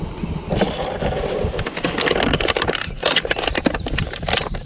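Irregular clicks and rustling from hands handling fishing tackle, the hook and line, in a boat.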